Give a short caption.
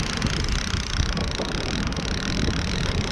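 Steady wind buffeting the microphone over the running of a boat's Mercury outboard motor as it trolls through choppy water.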